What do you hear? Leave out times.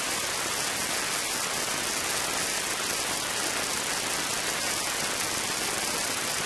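Boeing Stearman biplane's radial engine droning steadily in flight under heavy wind rush on the microphone in the open cockpit.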